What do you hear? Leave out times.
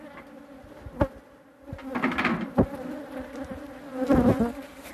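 Honeybees buzzing in a steady drone around the opened hives, with frequent knocks and bumps as the wooden hive boxes and frames are handled.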